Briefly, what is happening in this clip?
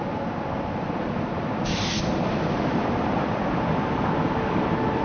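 Steady loud rushing of the inflatable paint booth's air blowers.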